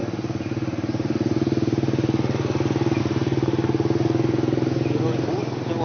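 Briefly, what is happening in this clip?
A motor vehicle's engine running steadily.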